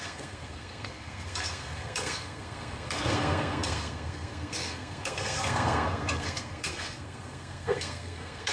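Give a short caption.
Steel spatula scraping and clinking against a steel kadhai as vegetables are stirred into a thick masala.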